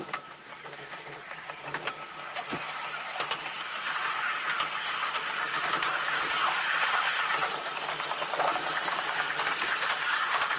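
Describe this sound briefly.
Running noise of a train on rails, played back at triple speed, so it comes out as a dense, rushing hiss.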